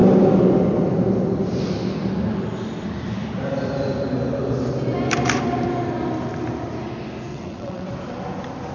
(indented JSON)
{
  "title": "Pumping Plant Danube Island",
  "date": "2011-12-08 14:45:00",
  "description": "descending spiral stairs and singing in pump room of sewage pumping plant on Donauinsel (Danube Island) adjacent to the 2006 quantum teleportation experiment site.",
  "latitude": "48.19",
  "longitude": "16.46",
  "altitude": "160",
  "timezone": "Europe/Vienna"
}